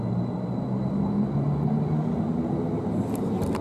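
Red electric multiple unit running past close along the platform: a steady hum with a thin high whine from its electric equipment, growing louder. A few sharp clicks near the end.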